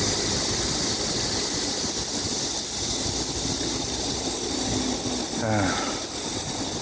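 Steady outdoor background noise beside a road, with a short falling-pitched voice sound from the man about five and a half seconds in.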